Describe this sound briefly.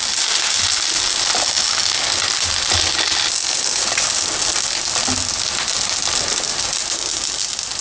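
Hot oil sizzling steadily under egg-battered oyster pancakes frying in a pan.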